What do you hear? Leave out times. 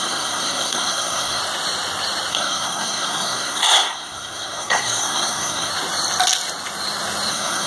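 Hot oil sizzling in a kadai as mustard seeds and cumin fry in it.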